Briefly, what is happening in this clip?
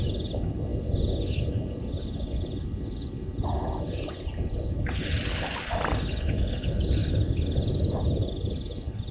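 A steady, high, pulsing chorus of insects runs throughout, with short repeated bird notes and stretches of low wind rumble on the microphone.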